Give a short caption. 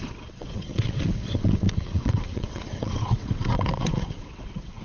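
Domestic tabby cat purring close to the microphone.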